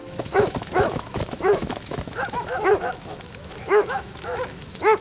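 A dog barking repeatedly, about a dozen short barks starting about half a second in.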